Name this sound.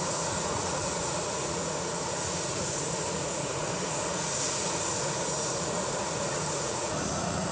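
jet engine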